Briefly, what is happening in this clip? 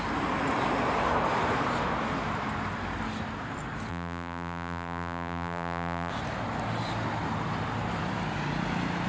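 Road traffic: several vehicles pass one after another, each swelling up and fading away.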